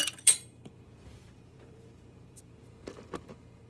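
Two sharp clinks of metal measuring cups against kitchenware within the first half second, then a few faint taps near the end.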